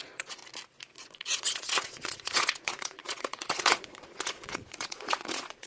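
Foil wrapper of a Pokémon TCG booster pack crinkling as it is handled: an irregular run of crackles.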